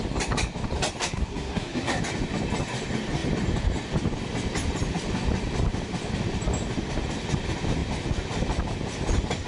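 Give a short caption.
Passenger train running on the rails: a steady low rumble, with the wheels clicking and clattering over rail joints.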